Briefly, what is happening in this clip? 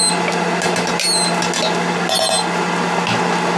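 Kitchen utensils scraping and clinking in a stainless steel pot. A spoon scrapes puréed roasted red peppers out of a glass bowl.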